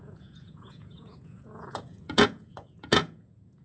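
Kitten eating fish scraps off a plate, with soft small clicks, then a few sharp knocks. The two loudest knocks come about two and a half and three seconds in, as the plate is pushed across the wooden floorboards.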